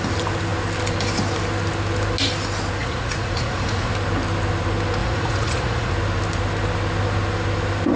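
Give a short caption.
Broth with small beef meatballs boiling in a pan, a steady bubbling patter.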